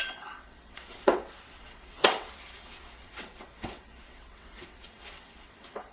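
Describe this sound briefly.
A watercolour paintbrush knocking and clinking against a water container, with small drips of water.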